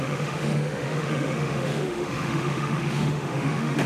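Brother GTX direct-to-garment printer running mid-print: a steady mechanical hum with faint higher tones.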